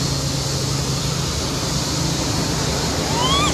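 A baby long-tailed macaque calling twice, one short rising coo just after the start and another near the end, over a steady low hum.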